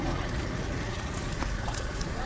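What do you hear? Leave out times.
Steady low outdoor rumble of wind on the microphone.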